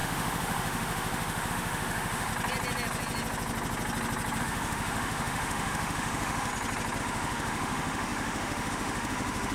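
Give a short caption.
Motorboat engine running steadily and close, a loud continuous hum with a fast even firing beat.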